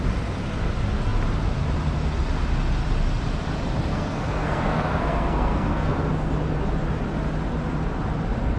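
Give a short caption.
City road traffic.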